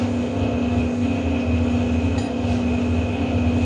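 Steady low mechanical hum with a fixed pitch, like a running motor or fan. Over it come two light clinks of cutlery against dishes, one at the start and one a little past halfway.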